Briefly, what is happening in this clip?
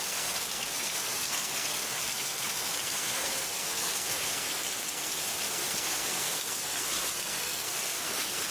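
Rain falling steadily, an even dense hiss with no letup.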